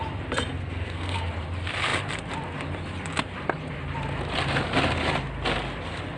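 Dry coconut husk being torn apart by hand and its fibres pushed into a plastic planting bag: scratchy tearing and crackling plastic rustles in several short bursts, with a few sharp clicks, over a low steady hum.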